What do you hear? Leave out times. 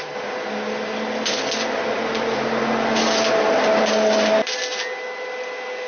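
Steady machine hum with scattered clicks and taps.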